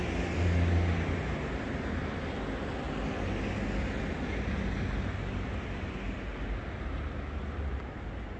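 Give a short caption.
Steady city street traffic noise from passing vehicles' engines and tyres.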